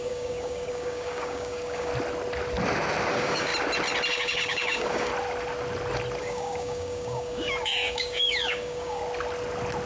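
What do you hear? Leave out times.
African elephant wallowing in a waterhole, with several bursts of splashing water.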